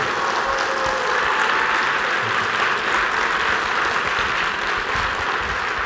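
Audience applauding, dense and steady.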